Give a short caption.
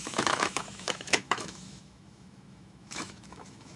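Toy packaging crinkling and crackling as it is handled.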